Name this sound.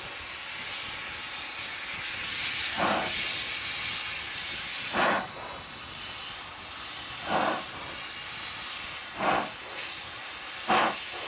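steam locomotive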